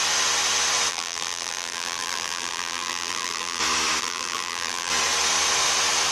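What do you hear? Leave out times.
Sapphire AMD Radeon HD 6990 graphics card's fan running: a steady, loud airy rush with several faint steady tones beneath it.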